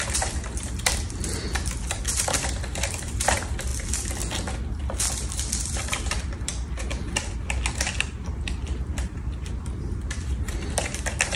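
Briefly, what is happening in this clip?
Kittens' claws catching and scratching on the sisal rope of a scratching post as they climb it: a continuous run of faint, irregular clicks and scratches.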